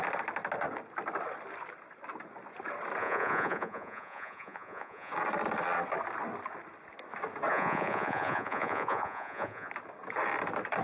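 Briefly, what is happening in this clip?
Water splashing and gurgling along the hull of a small sailing boat.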